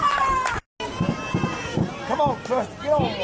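High voices of softball players and spectators shouting and cheering. After a short gap about half a second in, a quick, roughly rhythmic string of short shouted calls follows.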